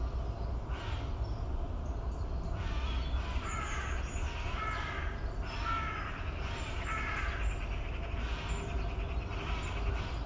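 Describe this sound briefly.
Birds calling: runs of short, harsh, scratchy calls repeated again and again.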